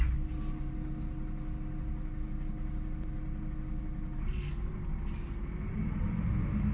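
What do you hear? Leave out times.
Diesel engine of a Solaris Urbino 18 III articulated bus (Euro 3, Voith automatic gearbox) running steadily.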